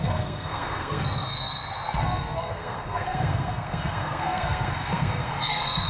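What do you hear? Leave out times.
Busy volleyball hall.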